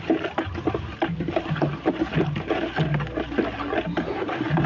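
Water swishing and splashing in a plastic basin as a flat stick stirs about 20 litres of foliar fertilizer solution to dissolve it, with quick irregular clicks and splashes several times a second.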